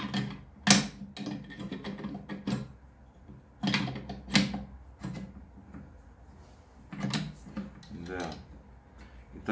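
Clicks and knocks of metal on metal as the flip stop on an INCRA miter gauge's aluminium fence is handled and slid into position, with sharp clicks about half a second in and again around three and a half and four and a half seconds in.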